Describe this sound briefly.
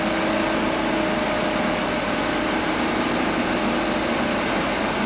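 Ford 7.3 L Powerstroke V8 turbo-diesel running at a steady speed, heard from inside the cab as an even, unchanging drone.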